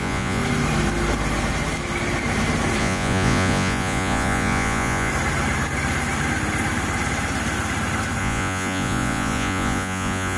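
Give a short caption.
CNC vertical milling machine cutting metal: the spindle runs steadily as the cutter works the part, with flood coolant spraying onto the cut, one even, unbroken machine noise.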